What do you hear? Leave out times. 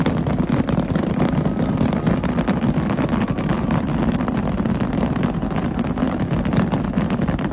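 Fireworks display going off: dense crackling and popping, many bursts overlapping.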